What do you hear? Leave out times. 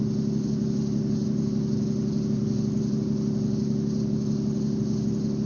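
A vehicle engine idling with a steady low hum, under a constant high chorus of night insects.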